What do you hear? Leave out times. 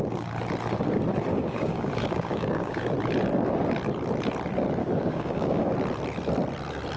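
P-51 Mustang's Packard Merlin V-12 engine running unevenly at low power as it taxis.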